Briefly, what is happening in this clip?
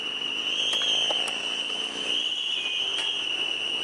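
Road traffic passing on a busy avenue, car engines rising and falling in pitch as they go by, under a steady high-pitched whine.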